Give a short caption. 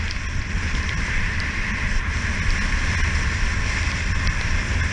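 Skis scraping and hissing over fresh snow during a fast downhill run, with wind rumbling on the GoPro's microphone.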